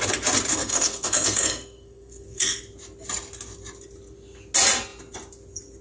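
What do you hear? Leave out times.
Knife sawing through a toasted English muffin sandwich on a plate.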